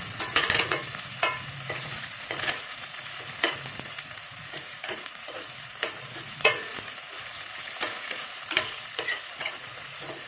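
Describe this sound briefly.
Chopped onion and garlic sizzling in a little oil in a stainless-steel pan, with a steady high hiss, while a metal spatula stirs them, scraping and clicking against the pan many times.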